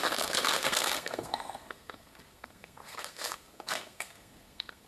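MRE pouch crinkling as it is handled for about a second and a half, then a few short scraping sounds as a freshly sharpened knife slices through the pouch to cut its top off.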